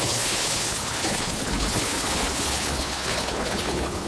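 Storm at sea: a dense rush of wind, driving rain and spray over a wooden sailing ship. A deep rumble sets in about one and a half seconds in and runs on under it.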